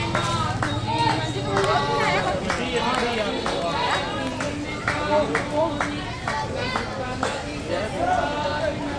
Soundscapes > Urban
Sound recorded in India where I explore the loudness produced by human activity, machines and environments in relation with society, religion and traditional culture.